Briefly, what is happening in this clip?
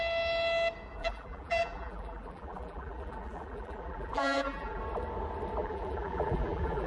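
ČD class 460 electric multiple unit sounding its horn as it approaches.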